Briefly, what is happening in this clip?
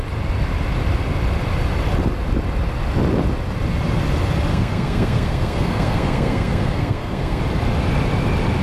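Motorcycle engine running at road speed with wind rushing over the microphone, the engine sound dipping briefly a few times.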